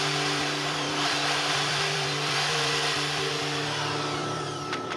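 Corded handheld power tool running with a steady whirring rush, then switched off about five seconds in with a couple of clicks.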